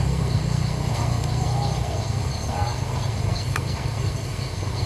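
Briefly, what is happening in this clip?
Forest ambience.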